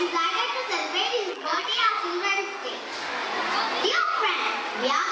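A young girl speaking into a handheld microphone, talking without pause in words the recogniser did not catch.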